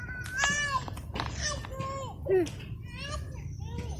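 Children shouting and squealing in a string of short, high-pitched calls that swoop up and down in pitch, over a steady low rumble.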